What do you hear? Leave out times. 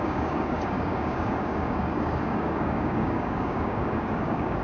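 Steady roar of an Airbus A330-300's cabin noise, engine and airflow sound heard inside the business class cabin, even in level throughout, with a couple of faint ticks.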